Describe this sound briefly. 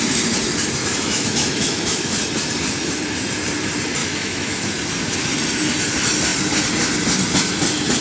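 Open freight wagons of a long, heavy freight train rolling past close by: a steady rumble of steel wheels on the rails.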